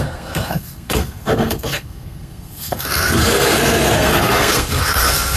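Knife blade scraping and smoothing wet joint compound, a few light clicks and then a longer stretch of steady scraping from about two and a half seconds in.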